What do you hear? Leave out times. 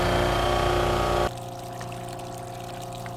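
Rainman AC electric high-output watermaker's pump running just after switch-on, with water rushing through the lines while the system is still unpressurized.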